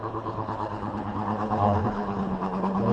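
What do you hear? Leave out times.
The two-stroke 45cc chainsaw engine of a model airplane buzzing steadily in flight.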